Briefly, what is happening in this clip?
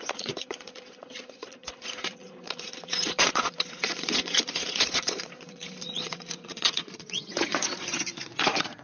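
Irregular rustling and crinkling of a kraft-paper fry case and shredded paper as the paper is handled and stuffed into the case.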